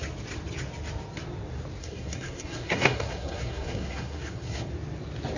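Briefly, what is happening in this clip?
Hands rolling soft sweet dough into balls on a plastic tablecloth: faint rubbing and light taps over a steady low hum.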